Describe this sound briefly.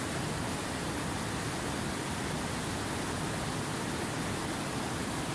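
Fast mountain river rushing over boulders: a steady, unbroken sound of running water.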